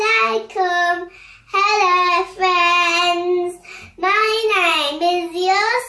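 A young boy singing long, held notes with a wavering pitch, in three phrases broken by short breaths.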